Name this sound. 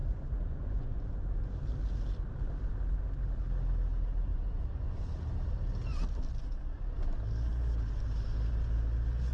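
car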